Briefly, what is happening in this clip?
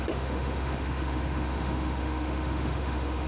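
Heavy truck's diesel engine idling steadily.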